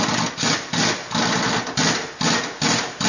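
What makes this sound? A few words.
impact wrench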